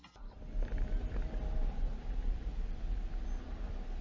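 Steady low rumble of a car's engine and tyres on the road, picked up by a dashcam microphone inside the cabin. It starts about half a second in.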